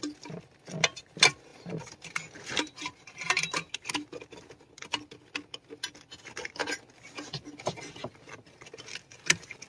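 Irregular small clicks, taps and rustling of hands handling the ignition switch wiring and connectors under a car's dashboard.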